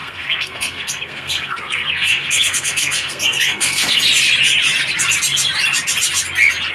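Many small parrots in an aviary chattering and chirping at once, a dense unbroken chorus of short, high chirps.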